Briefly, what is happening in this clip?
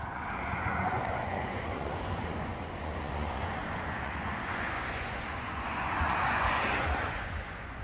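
Outdoor road-traffic noise, swelling and fading as vehicles pass, over a steady low rumble.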